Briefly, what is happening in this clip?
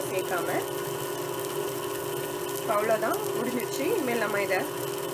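Tabletop wet grinder running steadily, its stone roller turning in a steel drum and grinding soaked parboiled rice into murukku batter.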